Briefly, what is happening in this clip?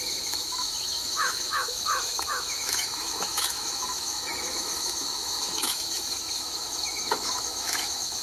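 Steady, high, pulsing insect chorus, with a few sharp clicks and short bursts of chirping.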